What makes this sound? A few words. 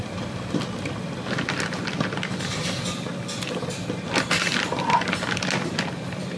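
plastic bag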